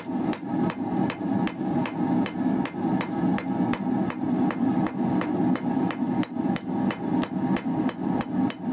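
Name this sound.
hammer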